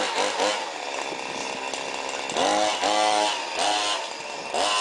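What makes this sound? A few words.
RC car engine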